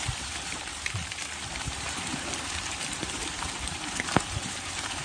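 Steady rain falling, with scattered light drops and taps and one sharper tap near the end.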